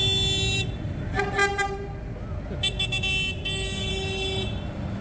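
Tractor horns honking in repeated blasts: a long one at the start, a short toot about one and a half seconds in, a longer broken run in the middle and a short toot near the end, over the low rumble of tractor engines driving past.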